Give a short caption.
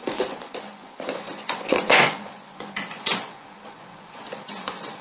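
Handling noise of a phone being unboxed: irregular taps, clicks and rustles of the handset, cardboard box and paper leaflet.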